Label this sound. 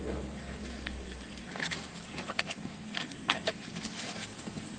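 sandpaper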